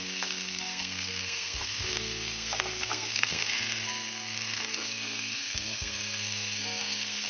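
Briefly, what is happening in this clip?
Marinated chicken pieces sizzling on a hot gas grill grate: a steady frying hiss full of small crackles and pops.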